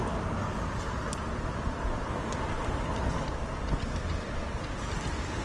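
Steady road traffic noise from a busy multi-lane city avenue, cars passing.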